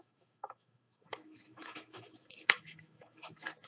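Thin plastic card sleeve crinkling and scraping as a cardboard baseball card is slid into it, a string of small rustles and clicks starting about a second in.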